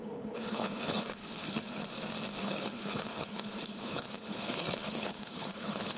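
Steady crackling hiss that starts abruptly about half a second in, over a faint low hum.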